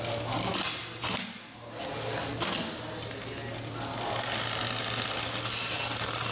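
JOOKE automatic pattern sewing machine running, stitching through a clamped template with a steady hum and rapid needle chatter. A few sharp clicks and a short lull come about a second in, then the steady stitching picks up again.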